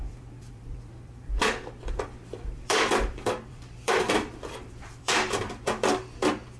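A quick run of about nine sharp crunches and crackles spread over five seconds as cookies are grabbed from their box and eaten, over a low steady hum.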